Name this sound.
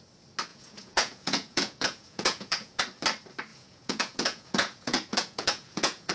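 hockey puck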